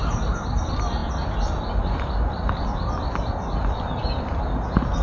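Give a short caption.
Birds calling over a low, steady outdoor rumble.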